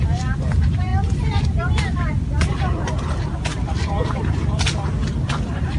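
Wind rumbling steadily on a phone microphone, under faint, indistinct chatter of people talking and a few light footstep-like ticks.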